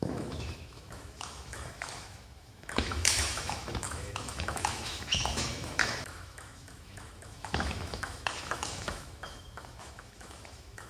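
Table tennis ball clicking off paddles and the table in rallies, sharp ticks echoing in a large sports hall, with a lull between points.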